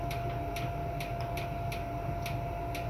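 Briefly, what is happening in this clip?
Monitor 422 heater running with its burner lit.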